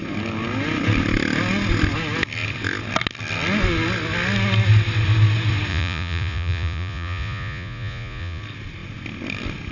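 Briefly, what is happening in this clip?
Two-stroke Suzuki RM motocross bike engine revving hard and backing off as it is ridden through the gears, its pitch rising and falling.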